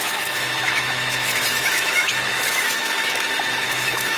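Express passenger boat running underway: a steady machine hum of several tones over an even hiss, with a few faint clicks.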